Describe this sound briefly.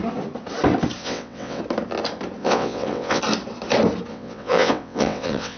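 Cardboard box being opened by hand: flaps and tabs pulled and folded back, with cardboard scraping, rustling and knocking in a string of irregular clicks.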